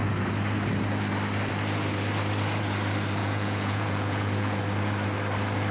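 Small motorboat under way: its engine runs steadily at an even pitch, over a constant rush of water along the hull.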